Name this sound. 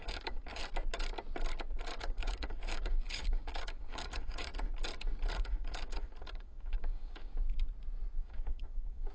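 ratchet wrench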